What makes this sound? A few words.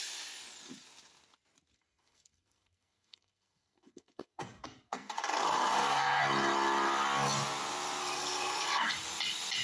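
power drill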